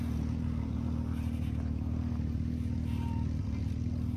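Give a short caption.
Dune buggy engine running under way, its low note holding steady for stretches and stepping up and down in pitch several times as the throttle changes.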